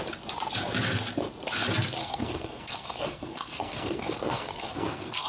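Freezer frost scraped off by a gloved hand and crunched between the teeth: irregular crisp crackling, with sharp crunches of bites into frost and ice, the sharpest in the second half.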